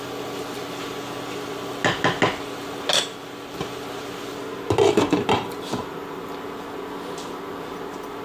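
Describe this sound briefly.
A cooking utensil stirs and scrapes through rice cakes and bok choy in a frying pan, with scattered clicks and knocks against the pan over a steady hum.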